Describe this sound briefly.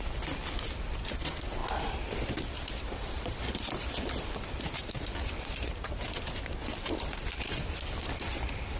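Close handling noises: an irregular run of clicks, crinkles and light clinks.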